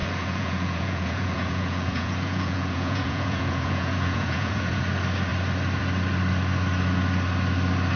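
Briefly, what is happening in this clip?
LiuGong motor grader's diesel engine running steadily as the grader pushes soil and gravel with its blade, with a deep, even hum. It grows gradually louder as the machine comes closer.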